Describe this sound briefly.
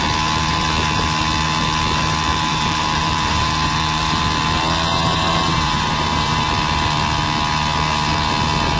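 Motorcycle engine driving the propeller of a homemade light aircraft, running at a steady speed.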